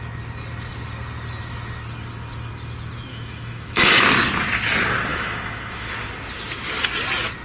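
A single shot from a 300 Blackout rifle firing a subsonic 178-grain ELD-X handload, a sharp report about three and a half seconds in whose echo dies away over a second or two.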